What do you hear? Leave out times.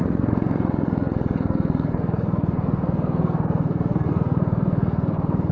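Royal Enfield single-cylinder motorcycle engine running steadily at low road speed.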